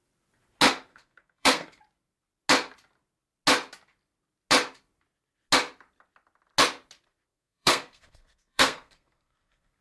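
Airsoft pistol fired nine times in a steady rhythm, about one shot a second, each a sharp crack.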